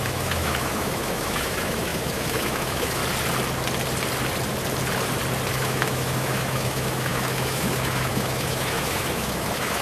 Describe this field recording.
Stream of sound, Cicadas sound, Waterwheel, Hot weather, Zoom H2n MS+XY